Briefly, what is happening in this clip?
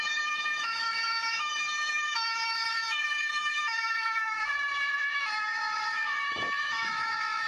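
Two-tone sirens (German Martinshorn) of several emergency vehicles, high and low notes alternating steadily and overlapping out of step with one another.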